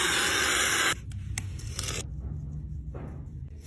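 Aerosol spray can hissing in one loud burst of about a second, then a short second burst near two seconds in. After that comes the softer rubbing of a foam roller rolling paint onto a wood panel.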